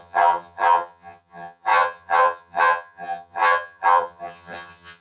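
A dog barking over and over in a quick, even run of short barks, about two or three a second, growing fainter near the end.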